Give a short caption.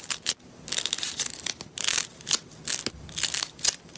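Hands squeezing and pulling slime, making crackling and popping sounds.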